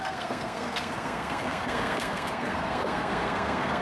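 Battery-powered children's ride-on toy car driving away, its motor and hard plastic wheels making a steady rolling noise over the patio pavers, with a few faint clicks.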